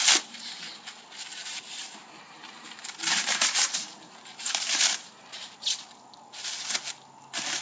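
Plastic shrink wrap being peeled and torn off a steel sword blade, crinkling and crackling in a series of irregular bursts with short pauses between them.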